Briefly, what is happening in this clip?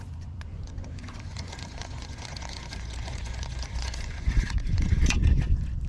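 Spinning reel being cranked, its gears whirring as the line is wound in.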